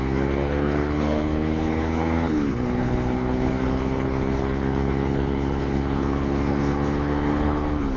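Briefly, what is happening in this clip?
Motorcycle engine heard from the rider's own bike while under way. It pulls up through the revs.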